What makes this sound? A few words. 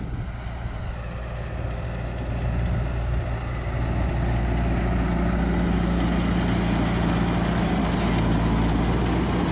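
tractor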